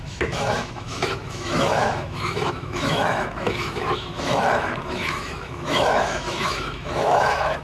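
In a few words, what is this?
spoon stirring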